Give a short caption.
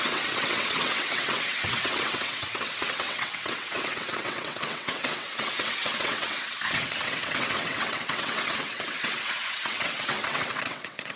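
Fireworks display.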